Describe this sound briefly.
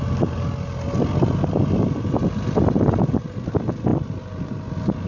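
İşbora tractor's diesel engine running under load as it pulls an Aydın mouldboard plough through hard, dry ground.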